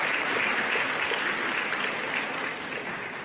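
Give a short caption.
Crowd applauding.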